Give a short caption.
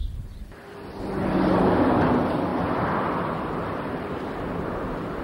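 Road traffic with heavy lorries passing.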